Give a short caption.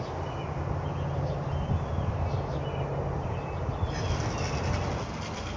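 Outdoor ambience.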